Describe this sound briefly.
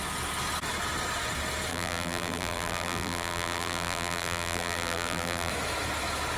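Fire engine's engine running steadily, with hoses coupled to its pump.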